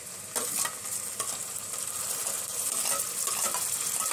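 Onions, green chillies and freshly added chopped tomatoes sizzling in hot oil in a pressure cooker, the sizzle growing louder. A spoon scrapes and knocks against the pot a few times as the mix is stirred.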